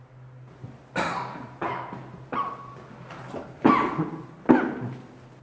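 A person coughing close to the microphone, five coughs over about four seconds, the last two the loudest.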